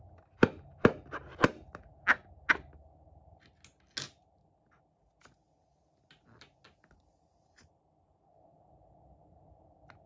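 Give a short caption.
Slime being squeezed out of a rubber balloon.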